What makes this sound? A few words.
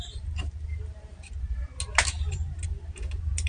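scraping tool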